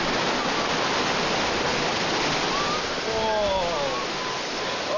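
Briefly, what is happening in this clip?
Steady rush of a jungle stream and small waterfall pouring over rocks. A few short voice calls rise over it.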